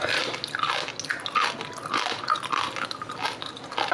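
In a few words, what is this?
eating crispy pork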